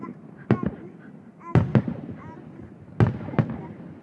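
Aerial firework shells going off: sharp booms in three close pairs, each with a rolling echo tail.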